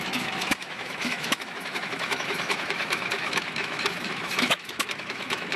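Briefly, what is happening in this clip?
Small antique hit-and-miss gasoline engine running.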